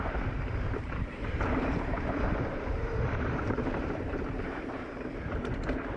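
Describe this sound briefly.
Mountain bike riding fast down a dirt trail: steady wind rushing over the microphone mixed with the rumble of knobby tyres rolling on hardpacked dirt.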